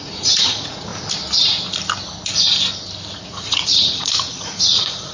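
A person quietly chewing a mouthful of rice with soya chunks roast, curd and potato, with soft wet mouth clicks and smacks about every half second.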